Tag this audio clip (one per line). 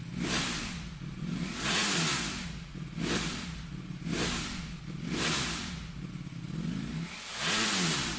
engine
ducati
rev
motorcycle
v4
motorbike
harley-davidson
bike
panigale
recording